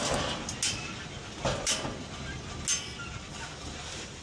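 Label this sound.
wire nuts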